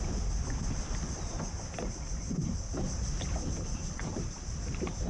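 Fibreglass fishing boat under way on an outboard engine: steady engine noise and wind buffeting the microphone, with water splashing and slapping against the hull every second or so.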